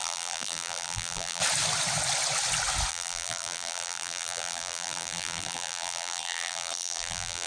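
Small creek trickling steadily, with a few brief knocks or rustles, the loudest just under a second in and another shortly before the end.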